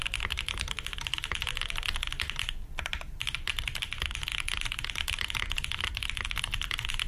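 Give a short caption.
Continuous fast typing on a Mode SixtyFive mechanical keyboard with Gateron Oil King linear switches on a POM plate in an isolated top mount, under GMK ABS keycaps.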